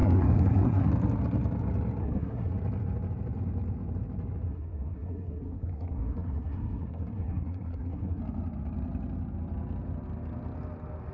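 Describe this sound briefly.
Car engine running and passing by.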